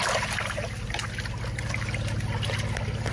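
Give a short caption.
Water trickling and splashing while a freshly caught fish is cleaned and gutted, with a few sharp clicks, over a steady low hum.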